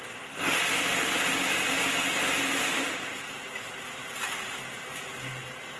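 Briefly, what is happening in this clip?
Concrete block-making plant machinery running loudly as a steady mechanical din.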